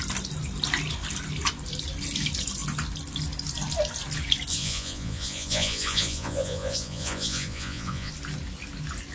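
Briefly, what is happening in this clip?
Water from a tap running into a bathroom sink while a glass test tube is rinsed under the stream, with scattered sharp clicks and knocks.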